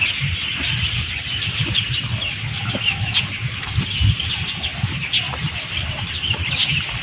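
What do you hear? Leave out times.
A chorus of many small birds chirping and chattering without pause in the trees, with irregular low thuds from walking and handling of the phone.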